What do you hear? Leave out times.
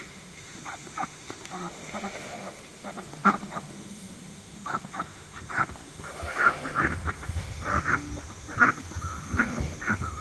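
A flock of domestic ducks quacking.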